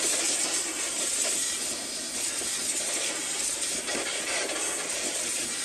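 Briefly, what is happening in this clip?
Compressed-air blow gun on a red air hose blasting in one long loud hiss that wavers in strength.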